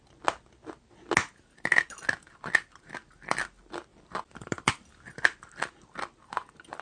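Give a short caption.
Close-miked biting and chewing of a hard, crumbly white chunk.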